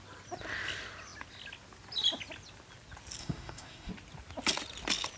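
Chickens clucking, with scattered short high chirps, and a brief louder scuffing noise about four and a half seconds in.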